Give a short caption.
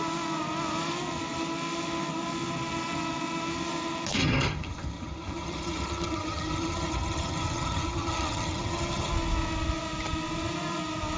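A hovering camera drone gives a steady hum of several held tones.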